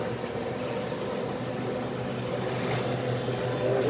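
Steady hum of supermarket background noise, from refrigerated display cases and air handling, with a constant low drone.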